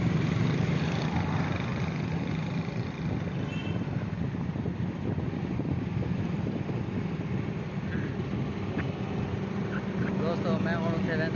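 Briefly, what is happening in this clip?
Steady low rumble of road traffic, with motorcycles and other vehicles going by, continuous throughout.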